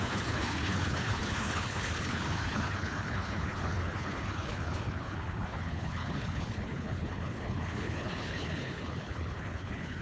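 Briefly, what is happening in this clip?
Freight train cars (tank cars, boxcars and container cars) rolling past close by: a steady, loud rumble of steel wheels on rail, with occasional sharp clicks and clanks.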